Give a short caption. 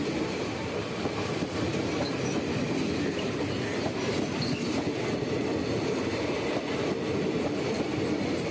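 Twin ALCO WDM-3D diesel-electric locomotives pull away close by under power.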